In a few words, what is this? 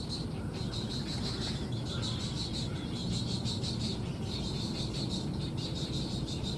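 animal chorus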